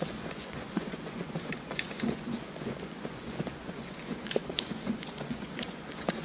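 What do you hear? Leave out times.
Footsteps crunching through fresh snow at a walking pace, with many small irregular crackles between the softer treads.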